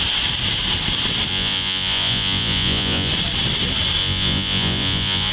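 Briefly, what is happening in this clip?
Great Western steam locomotive hissing steam steadily and continuously.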